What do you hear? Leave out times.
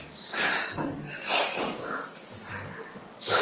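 A man breathing hard after an exhausting set of leg exercises: quick, heavy breaths in and out one after another.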